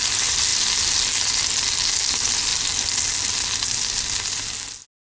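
Steady high-pitched crackling hiss that cuts off abruptly about five seconds in.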